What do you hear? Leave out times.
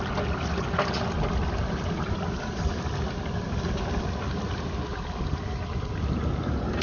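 Hot masala, its oil separated, sizzling in a large aluminium cooking pot as handfuls of raw goat meat are dropped in, with a few sharp clicks. A steady low rumble of wind on the microphone runs underneath.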